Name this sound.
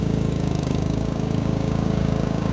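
lawn tractor engine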